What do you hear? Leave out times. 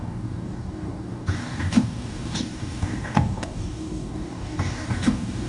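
Vertical form-fill-seal bagging machine cycling at 18 bags per minute: its pneumatic sealing jaws and film drive clack several times each cycle over a steady motor hum.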